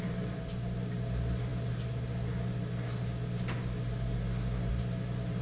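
A steady low hum, with a few faint taps and rubs as hands press and smooth a backsplash tile sheet against the wall.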